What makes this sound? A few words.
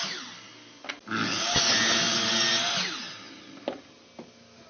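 power saw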